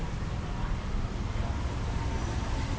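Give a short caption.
City street ambience: a steady low rumble of traffic with faint voices of people passing.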